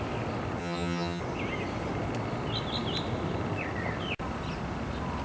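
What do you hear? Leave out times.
Several small birds chirping in short, quick notes, many of them dropping in pitch, scattered irregularly over a steady outdoor background hum.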